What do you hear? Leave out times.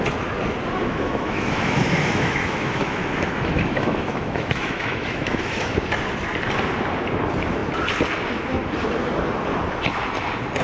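Ice hockey play on an indoor rink: skates scraping and carving the ice, with scattered sharp clacks of sticks and puck.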